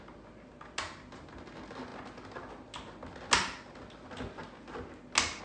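Sharp plastic clicks and snaps from the side pivot mechanism of a Touratech Aventuro 2 motorcycle helmet as a part is pushed down over its pin and snapped into place, about four clicks with the loudest near the middle and two close together near the end.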